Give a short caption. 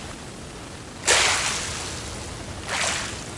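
Small waves lapping at the lake's edge.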